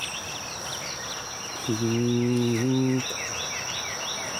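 Insects calling: a steady high-pitched buzz with a quick, repeating falling chirp. About two seconds in, a man hums briefly on two steady notes.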